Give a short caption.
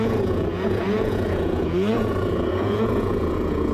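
Snowmobile engine revving in repeated rising surges as the throttle is worked.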